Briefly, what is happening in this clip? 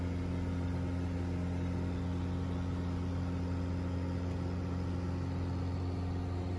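Cessna 177 Cardinal's four-cylinder piston engine and propeller running steadily at takeoff power, heard loud from inside the cabin during the takeoff roll and climb-out.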